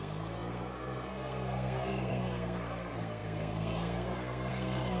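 A vehicle engine held at high, steady revs, the revs dropping near the end.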